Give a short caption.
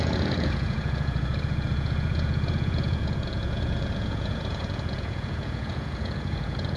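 Cruiser motorcycle engine running as the bike rides along.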